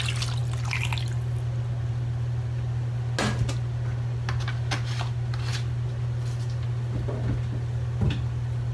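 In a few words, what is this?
liquid pouring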